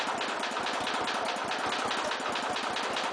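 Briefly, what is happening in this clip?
A 12 HP Briggs and Stratton mower engine running steadily with an even firing rhythm. It is running on a rich fuel mixture, its oxygen sensor reading close to 1 volt.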